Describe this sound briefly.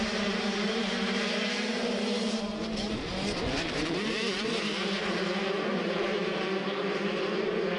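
A pack of 85cc two-stroke motocross bikes held at high revs.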